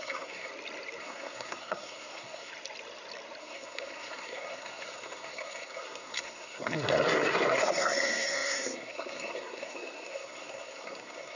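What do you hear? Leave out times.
Scuba regulator exhaust.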